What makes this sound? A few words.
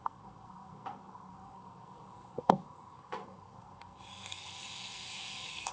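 e-cigarette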